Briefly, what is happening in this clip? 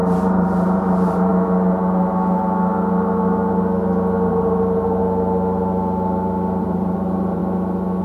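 Large gong played continuously, a dense shimmering wash of many ringing overtones.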